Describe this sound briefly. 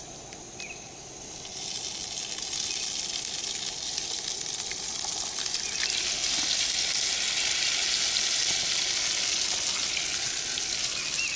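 Shredded hash browns sizzling in hot grease in a frying pan on a camp stove.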